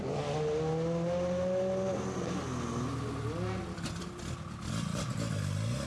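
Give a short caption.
High-performance car engines revving and accelerating away, their pitch climbing and dropping through several gear changes.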